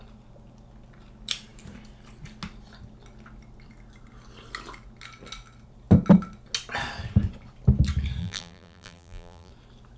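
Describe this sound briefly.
Close-miked chewing and soft mouth clicks while eating waffle.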